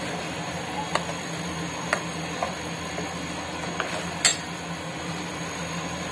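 Steel ladle stirring thick bisibelebath in a pot, clinking sharply against the pot several times, over a steady low hum.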